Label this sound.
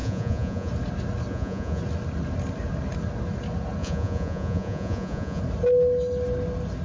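airliner cabin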